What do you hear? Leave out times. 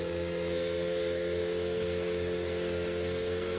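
West Bend Tiger Shark 80 hp two-stroke outboard motor running steadily with the boat under way, over the rush of the wake.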